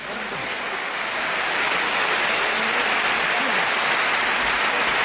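Audience applause fading in right after the recitation ends and swelling to a steady, loud level, with a few voices faintly in it.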